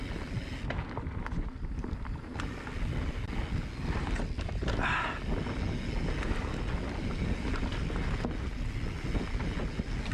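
Wind rushing over a GoPro action camera's microphone as a mountain bike rides over loose, dry dirt, the tyres on the dirt and the bike giving scattered clicks and knocks. A brief higher-pitched squeal comes about halfway through.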